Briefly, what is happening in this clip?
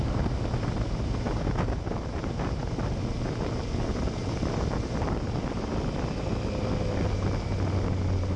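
Yamaha Fazer motorcycle riding along a wet road: the engine runs steadily under the rush of wind on the microphone and the hiss of tyres through water.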